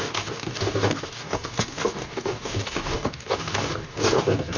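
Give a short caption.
Chrome shower parts handled on a tabletop: a few light knocks and clicks as pieces are set down and moved.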